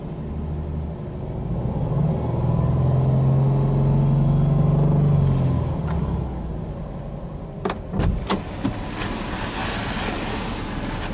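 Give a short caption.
Subaru Impreza 1.5i-S's 1.5-litre flat-four engine running at a fast idle.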